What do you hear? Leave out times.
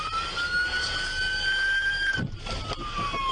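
Police car siren on a slow wail.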